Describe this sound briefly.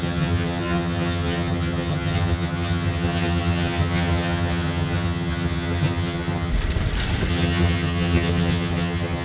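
A train of steelworks torpedo ladle cars passing close by, its wheels rumbling on the rails with a steady high metallic squeal.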